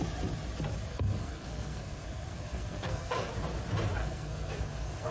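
A glass pan lid set down over a pan of greens with a sharp knock about a second in, followed by a few softer knocks, over a low steady hum.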